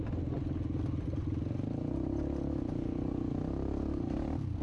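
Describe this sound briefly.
Honda CRF250X dirt bike's single-cylinder four-stroke engine running hard, its pitch rising and falling as the throttle is worked on a rough trail. Bits of clatter as the bike rides over the ruts.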